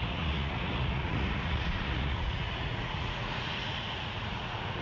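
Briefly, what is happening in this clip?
Jet airliner engines running steadily on approach to land, with strong wind buffeting the microphone.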